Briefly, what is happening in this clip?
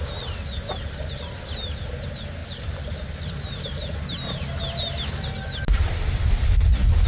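Chickens clucking.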